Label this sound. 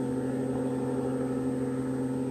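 motorboat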